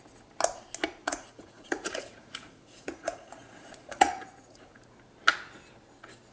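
Scattered clicks and knocks of a KitchenAid food chopper being taken apart and fitted back together: the lid, blade and parts knocking against the stainless steel work bowl, one knock about three and a half seconds in with a brief ring.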